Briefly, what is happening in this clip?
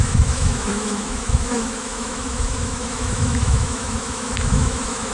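Buzzing of a honeybee swarm hanging in a cluster on a tree branch, with single bees droning past close by now and then.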